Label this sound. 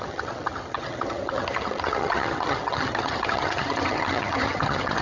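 applause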